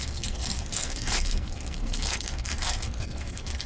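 Foil wrapper of a Panini Select basketball card pack being torn open and crinkled by hand: a quick, irregular run of crackles and rips.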